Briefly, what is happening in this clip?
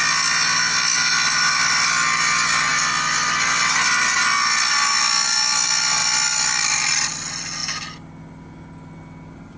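Angle grinder grinding steel on an excavator's arm, running steadily with a high whine.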